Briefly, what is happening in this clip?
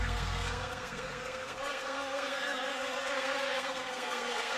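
Buzzing drone of a swarm of flying insects, many wings humming together at a steady pitch.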